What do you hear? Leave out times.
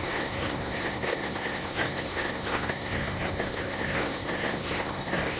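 Steady high-pitched chorus of insects in the trees, unbroken, with faint scattered ticking underneath.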